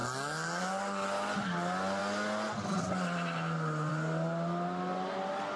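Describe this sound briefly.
Rally car engine at full throttle, pitch climbing steadily and falling sharply at each gear change, several times over as the car accelerates away.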